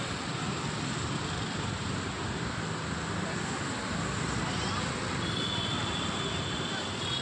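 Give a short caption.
Steady urban street traffic noise, mostly scooters and motorbikes with auto-rickshaws, under a mix of voices.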